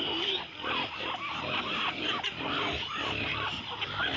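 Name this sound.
poultry flock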